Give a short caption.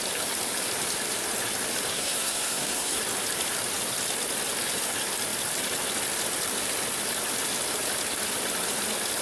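Steady rushing of water, an even hiss with no distinct drops or knocks.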